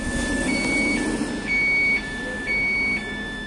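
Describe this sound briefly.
Stadler Citylink tram-train's door-closing warning.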